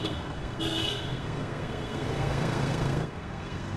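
Street traffic with two short vehicle-horn toots about a second apart, then a vehicle engine passing close by; the traffic sound drops off suddenly near the end.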